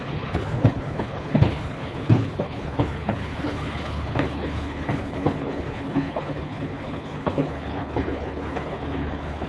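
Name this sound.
train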